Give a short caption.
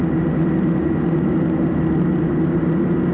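Cabin noise of a Boeing 737-700 in flight, heard from a window seat ahead of the wing: the steady drone of its CFM56-7B turbofan engines over the rush of airflow.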